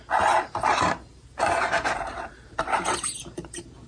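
Thin plastic packaging rustling and crinkling in about four short bursts as a small diecast model airplane is slid out of its plastic sleeve and plastic tray by hand.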